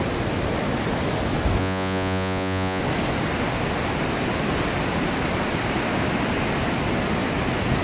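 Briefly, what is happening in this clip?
Barron Falls in full flood: a steady, loud rush of floodwater pouring down the gorge, an even wash of noise without a break.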